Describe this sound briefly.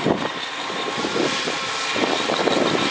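Shantui crawler bulldozer's diesel engine running steadily under load as it pushes a blade-full of dirt and rocks.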